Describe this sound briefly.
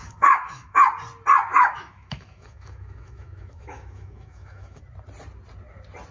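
A dog barking.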